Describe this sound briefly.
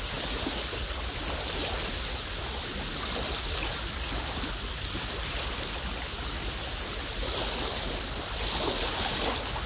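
Wind over a lake with small waves lapping.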